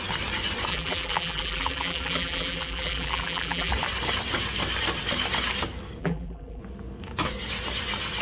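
Wire whisk beating fast against the sides and bottom of a stainless steel saucepan of thickening peanut porridge, a quick scratchy rattle. It stops for about a second and a half, with a single tap, then starts again.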